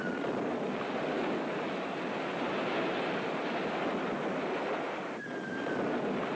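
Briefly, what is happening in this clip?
Depth-charge blasts at sea.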